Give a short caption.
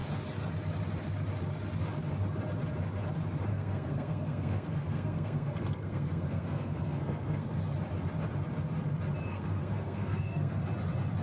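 Steady loud drone of plant machinery running, a low hum with a faint steady whine over it, and a few brief rushing hisses.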